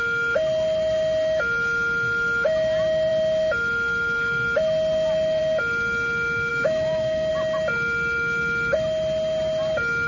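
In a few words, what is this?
level crossing alarm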